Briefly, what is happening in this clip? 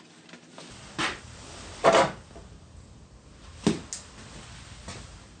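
Irregular clicks and knocks of plastic body panels and parts being handled and fitted on a small step-through motorcycle.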